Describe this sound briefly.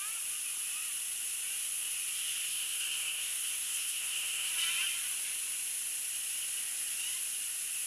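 Steady high hiss of heavy rain.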